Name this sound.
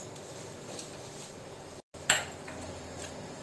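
room tone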